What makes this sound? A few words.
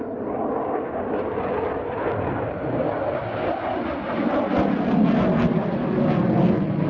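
jet engine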